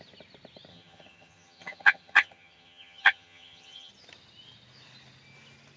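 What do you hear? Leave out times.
Wild turkey calling: a few single loud notes.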